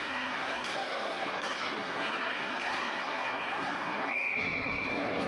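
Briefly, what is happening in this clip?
Ice hockey play on the rink: a steady scrape and hiss of skates on ice, with scattered sharp clacks of sticks and puck.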